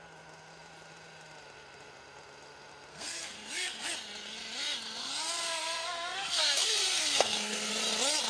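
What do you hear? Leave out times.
Nitro RC buggy's small glow engine idling.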